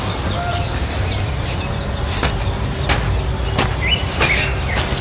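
Hoe blade striking and dragging through loose soil in regular strokes, starting about two seconds in and coming roughly three every two seconds.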